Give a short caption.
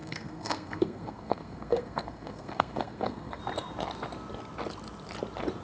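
Close-miked eating: a person biting into a raw green chilli and chewing.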